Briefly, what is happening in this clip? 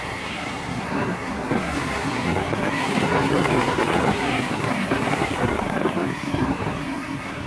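Wind buffeting the microphone, mixed with leaves rustling in the tree overhead.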